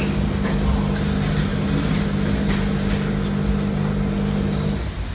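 Steady low mechanical hum with a low rumble under it, which stops about four and a half seconds in.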